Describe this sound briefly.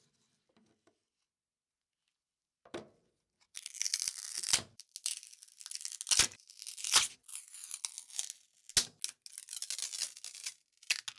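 Cured epoxy resin cast around a baseball bat being freed from its clear plastic mold, with loud crackling and tearing as the plastic and tape are pulled off.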